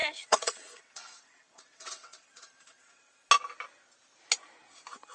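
Metal dishes and utensils clinking and knocking, a few separate sharp clinks, the loudest about two-thirds of the way through.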